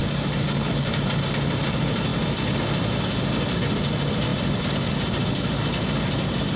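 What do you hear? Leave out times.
Laverda M305 combine harvester working through standing wheat: a steady engine drone with a fast, even mechanical clatter over it, growing louder as the machine comes closer.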